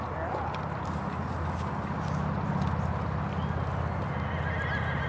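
A horse whinnies over a steady low rumble.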